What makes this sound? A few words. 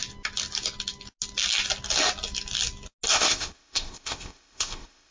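card pack wrapper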